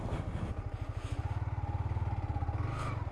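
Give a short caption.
Yamaha MT-15's single-cylinder engine running in low gear on a rough rocky track, revving up and easing off several times.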